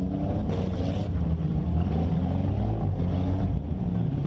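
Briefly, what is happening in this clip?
Several demolition-derby compact cars' engines running and revving over and over, pitch rising and falling as they throttle up and back off, several engines heard at once.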